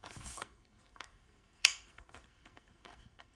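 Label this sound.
wax beads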